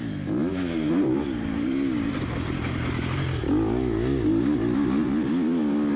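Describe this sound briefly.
2023 GasGas MC 250F motocross bike's single-cylinder four-stroke engine being ridden hard, revving up and down over and over.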